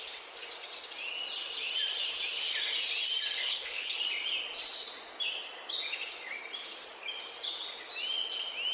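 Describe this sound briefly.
Many small birds singing at once: a dense, continuous chorus of high chirps and quick trills, overlapping without pause.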